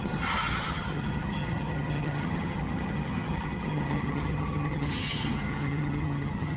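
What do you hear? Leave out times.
Union Pacific diesel freight locomotive sounding its air horn in three blasts for a grade crossing.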